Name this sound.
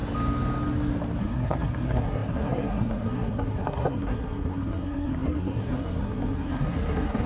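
vehicle engine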